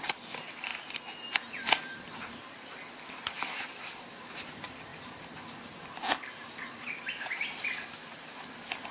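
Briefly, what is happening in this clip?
Scattered small clicks and clinks of metal tools and screwdriver bits knocking together as a multi-tool, ratchet and bit holder are packed into a nylon pouch, with fabric rustle. A steady high-pitched hiss runs underneath.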